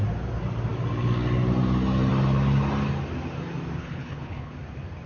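A motor vehicle's engine passing: its hum grows to its loudest about two to three seconds in, then fades away.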